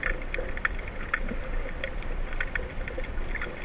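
Underwater ambience heard through a submerged camera: a steady low rumble of moving water with scattered small clicks and crackles, several a second, and a faint steady hum.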